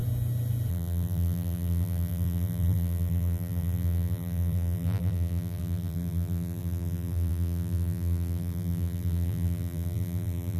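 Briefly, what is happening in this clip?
Ship's engine-room diesel machinery running: a loud, steady low drone.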